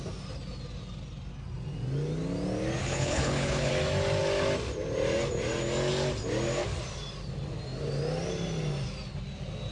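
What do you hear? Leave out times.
Formula offroad buggy's engine revving hard in about half a dozen separate bursts, the pitch climbing and falling with each, while its wheels spin in loose dirt on a steep climb. A high whine rises and falls along with the revs.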